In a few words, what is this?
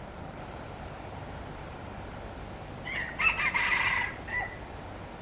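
rooster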